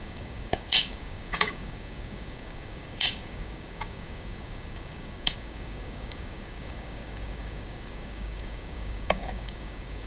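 Plastic LEGO pieces snapping and clicking together as sections are pressed onto each other, with two sharp loud snaps and several fainter clicks scattered between.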